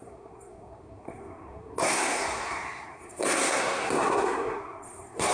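Badminton racket strikes on a shuttlecock during a rally, four sharp cracks starting about one and a half seconds in, the third weaker, each ringing out with a long echo in a large hall.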